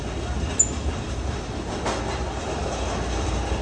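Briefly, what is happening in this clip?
Big-box store background noise.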